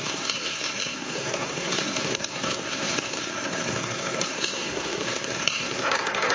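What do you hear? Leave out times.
Small live-steam model steam engine (single-cylinder, 19 x 20 mm bore and stroke, slide valve with Stephenson reversing gear) running fast with a rapid, even mechanical beat.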